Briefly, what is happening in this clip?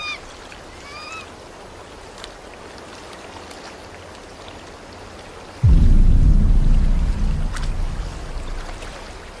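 A bird calling outdoors.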